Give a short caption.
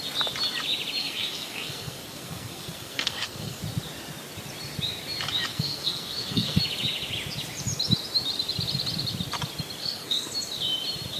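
Small songbirds singing faintly, with rapid high trills and repeated chirping notes throughout.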